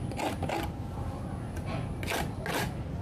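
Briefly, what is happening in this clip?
Small metal hand trowel scraping and chopping at gritty garden soil.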